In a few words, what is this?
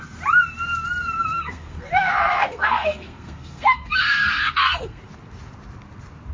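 child scream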